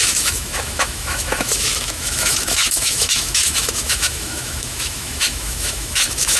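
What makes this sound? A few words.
kitten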